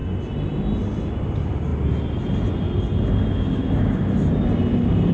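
Low, steady rumble with a faint hum, growing slowly louder.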